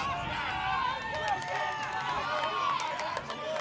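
Several voices shouting and calling over one another, from players and touchline spectators during open play in a youth rugby match, with a few short sharp knocks.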